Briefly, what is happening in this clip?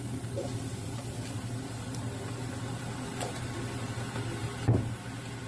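Chopped onion sizzling in a small frying pan as it is stirred and sautéed until soft.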